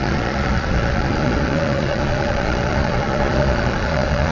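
A motor vehicle's engine running steadily on the move, with a faint wavering engine tone under steady road and wind noise.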